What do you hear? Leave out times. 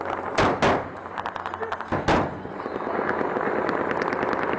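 Dense crackling with voices, broken by three loud bangs.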